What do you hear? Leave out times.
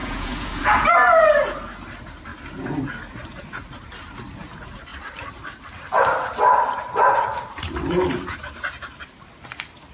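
Dogs barking and yipping in short bursts of two or three while they play-fight.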